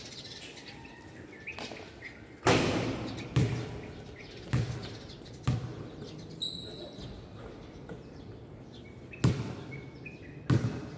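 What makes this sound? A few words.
basketball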